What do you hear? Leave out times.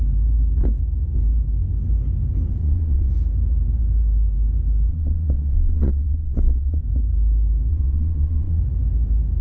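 Steady low rumble of a car's engine and tyres heard from inside the cabin, with a few brief knocks spread through it.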